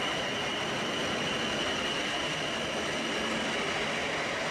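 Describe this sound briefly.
South Western Railway electric multiple-unit train of Class 458 Juniper and Class 450 Desiro units running by.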